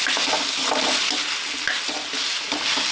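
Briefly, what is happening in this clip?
Chicken feet and sour bamboo shoots sizzling as they are stir-fried in a metal wok, with a wooden spatula scraping and clicking against the pan.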